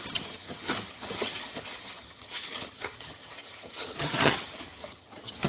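Cardboard boxes rubbing and scraping as a large retail box is slid out of its shipping carton, with scattered knocks and a louder scrape about four and a half seconds in.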